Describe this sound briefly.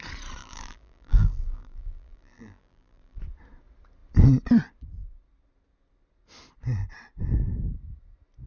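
A person's breaths, sighs and mouth noises close to a phone microphone, in short irregular bursts with quiet gaps between, some with a thump.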